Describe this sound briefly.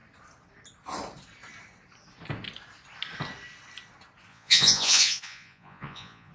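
Stainless steel plate being knocked and scraped as leftover rice is tipped off it onto a sheet of newspaper: several short knocks.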